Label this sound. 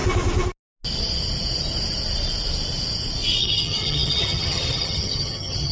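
engine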